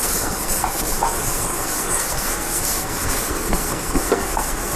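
Cloth rubbing back and forth over a whiteboard, wiping off marker writing, with a few short squeaks.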